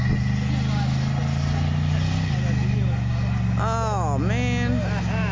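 Car engine held at high revs during a burnout, dropping in pitch a little under halfway through. Someone shouts loudly over it about three and a half seconds in.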